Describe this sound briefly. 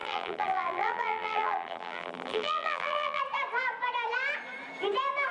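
Speech only: a young girl declaiming loudly into a microphone, in a high child's voice with short pauses between phrases.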